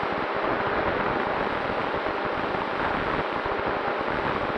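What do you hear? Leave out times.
Radio-controlled model Cessna 188 in flight, heard from a camera on its nose: the propeller and motor running under heavy wind rush over the microphone.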